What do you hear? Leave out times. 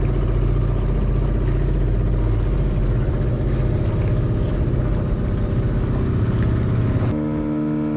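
15 hp outboard motor on a fibreglass boat running steadily at cruising speed.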